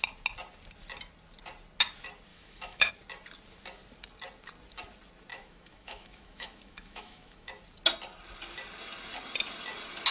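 Knives and forks clinking and scraping on dinner plates, with a wall cuckoo clock ticking. About ten seconds in, a loud rattling clatter lasting under a second.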